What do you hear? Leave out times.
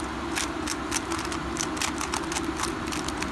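Metallized 3x3 Rubik's cube being turned quickly, its layers clicking and clacking as they rotate: many short sharp clicks in irregular runs over a faint steady hum.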